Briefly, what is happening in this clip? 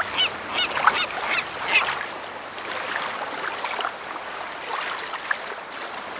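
Surf breaking on a sandy beach, with wind on the microphone.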